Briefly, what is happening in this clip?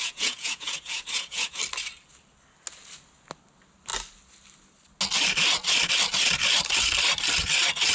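Hand saw cutting through a dry dead branch for firewood in quick back-and-forth strokes: a short run of strokes, a single knock.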